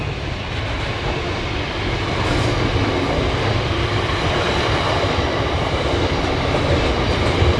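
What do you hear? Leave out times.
Container wagons of a long freight train rolling past: steady rumble and clatter of wheels over the rails, with a few brief high-pitched wheel squeals.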